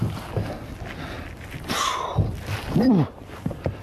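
A man's effort noises as he climbs up onto a pickup's bumper and onto the jammed log in its bed: a breathy huff about halfway through and a short voiced grunt near the end, over low knocks.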